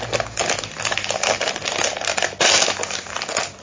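Crinkly foil packet being handled and torn open, with steady crackling and one loud rip about two-thirds of the way through.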